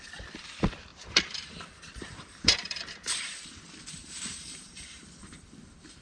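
Handling of a tape measure and rubber boots stepping on a concrete footing: four sharp clicks and knocks in the first three and a half seconds, the loudest about two and a half seconds in, then faint scuffing.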